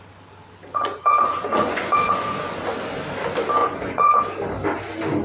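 KONE elevator car buttons being pressed: about five short, high beeps, each with a click, confirming each floor call as it is registered and its button lights.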